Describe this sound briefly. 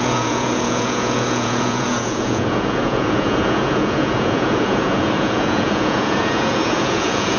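CNC oscillating-knife cutting machine with router spindle running: a steady mechanical hum and hiss with a couple of low held tones underneath.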